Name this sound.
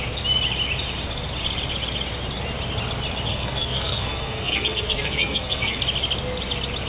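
songbirds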